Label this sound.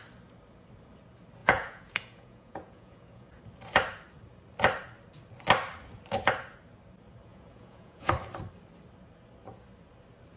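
knife chopping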